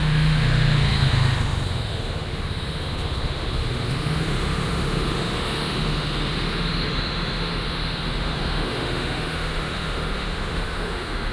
Walking in the Street, Traffic Sound
福建省, Mainland - Taiwan Border